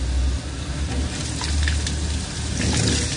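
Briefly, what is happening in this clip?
Penberthy steam injector running without feeding the boiler: steam and water rush and hiss out of it while it draws water through a hose from the bucket. The owner later finds its valve to the boiler was left shut.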